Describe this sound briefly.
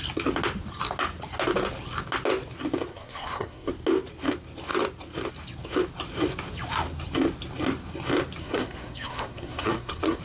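Close-up chewing of baked edible clay (barro), with many irregular sharp, dry crunches.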